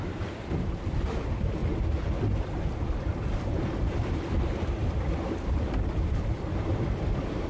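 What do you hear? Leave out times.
Sailboat at sea: water washing and splashing against the hull, with wind blowing.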